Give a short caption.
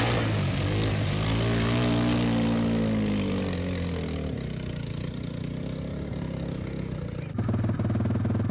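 Kawasaki ATV engine revving in floodwater.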